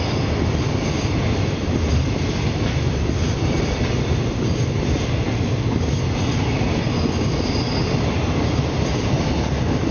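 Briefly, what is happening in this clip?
Container flat wagons of a long freight train rolling steadily past at close range: continuous wheel-on-rail running noise with the rattle of the wagons.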